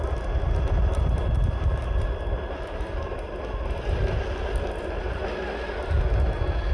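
Small electric RC crawler's motor and geared drivetrain whining as it creeps up a loose dirt slope, with faint ticks of tyres on grit. An uneven low rumble of wind on the microphone runs under it.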